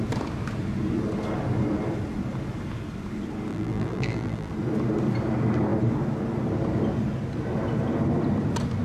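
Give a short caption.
Steady low rumble of outdoor background noise like road traffic.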